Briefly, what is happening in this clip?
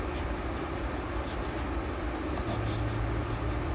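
Fountain pen's steel nib scratching lightly across sketchbook paper while writing in cursive.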